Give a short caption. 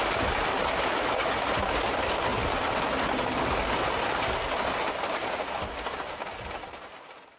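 Heavy rain beating on a car's roof and windows, heard from inside the car: a steady hiss with scattered low thuds.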